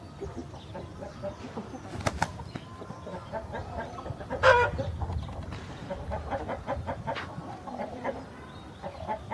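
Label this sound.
rooster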